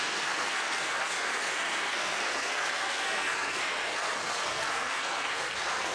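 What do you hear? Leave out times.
An audience of students applauding.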